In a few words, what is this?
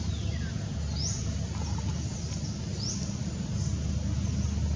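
bird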